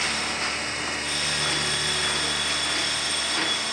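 A milling machine spindle is running with an end mill cutting into a cast metal gearbox housing under flowing coolant. It makes a steady high whine over a low hum, with a few short scratchy cutting noises, and the tone shifts slightly about a second in.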